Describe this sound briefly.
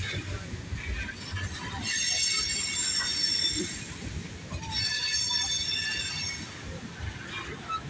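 Freight train rolling past.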